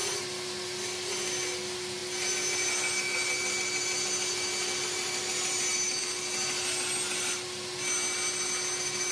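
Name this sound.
bandsaw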